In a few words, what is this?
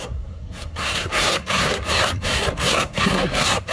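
hand saw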